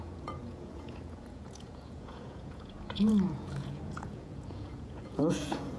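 A person chewing a mouthful of chicken, with small wet mouth clicks and lip smacks. A short "mm" of enjoyment about three seconds in, and a brief louder vocal sound near the end.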